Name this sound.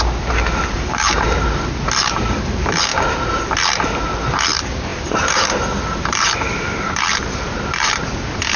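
ratchet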